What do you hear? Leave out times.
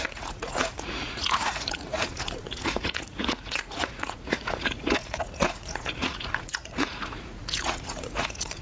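A person chewing a crispy raspberry cream cheese pie, the crust crunching and crackling in the mouth without a break.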